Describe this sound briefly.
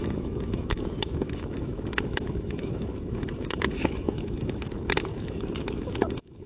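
Wood fire crackling and popping in a fire pit over a steady low rush.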